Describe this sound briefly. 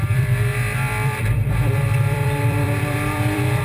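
Kia Picanto race car's engine heard from behind the wheel, pulling under load over a steady low rumble, its pitch climbing slowly through a long stretch.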